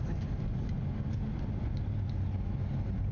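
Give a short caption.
Steady low rumble of engine and road noise heard from inside a moving vehicle.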